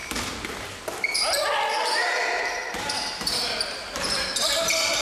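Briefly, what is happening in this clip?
Basketball bouncing on a wooden gym floor during play, among indistinct voices echoing in a large hall.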